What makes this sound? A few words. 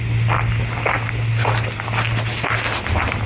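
footsteps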